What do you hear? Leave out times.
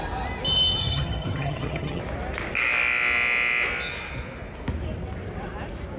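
Basketball arena sounds.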